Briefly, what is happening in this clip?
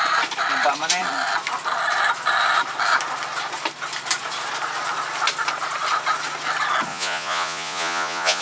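A house full of caged white laying hens clucking and squawking all together in a dense, continuous chatter, with a few sharp clicks scattered through it.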